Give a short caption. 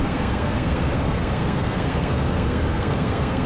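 Steady rushing noise of traffic on the bridge overhead and wind on the microphone.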